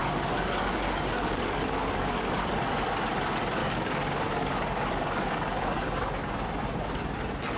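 Military cargo truck's engine running steadily, heard up close.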